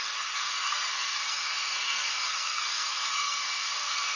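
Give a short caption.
Handheld hair dryer blowing steadily, a rush of air with a thin high whine from its motor.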